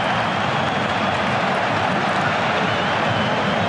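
Steady crowd noise of a football match broadcast, an even roar with no single sound standing out.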